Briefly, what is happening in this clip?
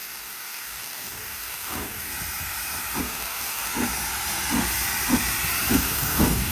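Small saddle-tank steam locomotive getting away with a passenger train: a steady hiss of steam.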